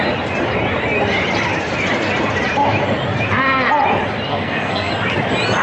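Cormorant nesting colony: close calls from chicks and adults at the nest over a constant chatter of other birds. Two louder calls stand out, the loudest about three and a half seconds in and another near the end.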